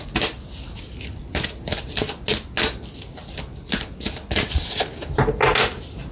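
A deck of oracle cards being shuffled by hand: a run of quick, irregular card snaps and taps that stops near the end.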